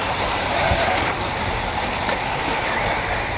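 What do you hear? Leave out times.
Steady outdoor noise: wind rumbling on the microphone over the faint running of electric 1/8-scale off-road RC buggies on a dirt track.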